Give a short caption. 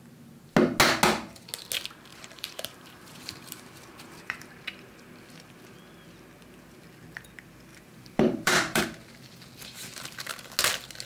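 Wire whisk beating instant coffee, sugar and hot water in a glass bowl.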